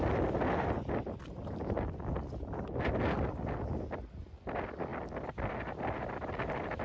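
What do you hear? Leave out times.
Wind gusting across the microphone over small waves lapping at the rocks.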